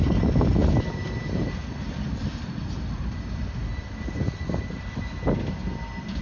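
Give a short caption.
Freight train boxcars rolling over a road grade crossing.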